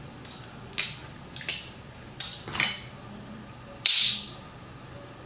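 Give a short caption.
Close-miked wet eating noises from snow crab legs being picked apart and eaten: a run of about seven sharp smacks and snaps.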